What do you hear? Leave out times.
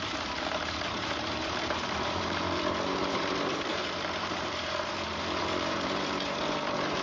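A small engine running steadily, driving a homemade wooden corn sheller, with a dense, noisy rush over the engine note. The engine pitch wavers slightly as the load changes.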